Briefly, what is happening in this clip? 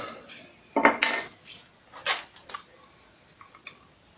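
Metal knocks on a driveshaft CV joint.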